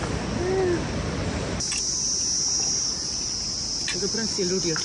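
A steady high insect chirring starts suddenly about two seconds in and holds without a break, with quiet voices near the end. Before it there is a rough noise of wind on the microphone.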